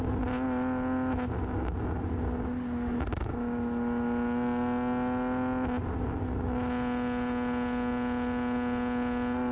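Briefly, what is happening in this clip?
Modified Infiniti G37 sedan's 3.7-litre V6 through an aftermarket exhaust, running at steady revs with a strong held drone.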